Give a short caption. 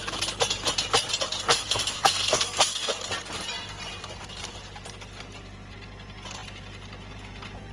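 Tractor engine driving a post-hole auger in rocky ground.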